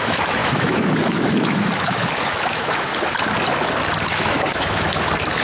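Water washing along the aluminium hull of a sailboat as it moves slowly through floating ice, with many scattered small clicks and crackles and a brief low rumble about half a second in.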